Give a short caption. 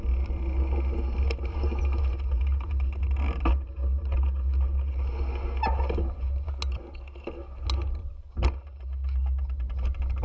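The engine of the vehicle carrying the camera, likely a motorcycle, runs at low speed. A heavy low rumble of wind and vibration sits on the microphone.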